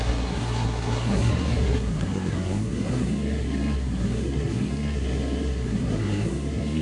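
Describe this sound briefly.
Ford Escort Cosworth rally cars' turbocharged four-cylinder engines revving hard, the pitch rising and falling again and again as they pull away, with rapid popping and crackling from the anti-lag system.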